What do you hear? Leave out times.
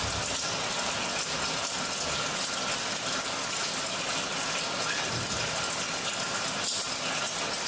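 Steady rushing, water-like noise, the sound played for a stage dance, with faint low thuds now and then.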